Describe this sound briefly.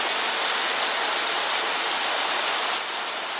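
Waterfall pouring down stepped rock ledges into a rocky stream.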